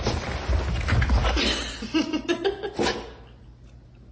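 A person laughing softly in short quick pulses, over rustling and rumbling from the phone being handled. It dies away about three seconds in.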